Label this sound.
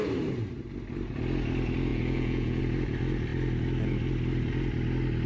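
motorcycle exhaust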